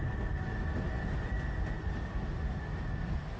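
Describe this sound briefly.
Empty steel-wheeled coal gondolas of a freight train rolling past: a steady low rumble of wheels on rail with clacking over the rail joints.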